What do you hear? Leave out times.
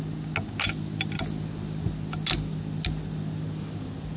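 Sharp metal clicks and clinks as the steel bolt parts of a rifle action are fitted into the receiver and the bolt handle is worked, coming in scattered clusters over a steady low hum.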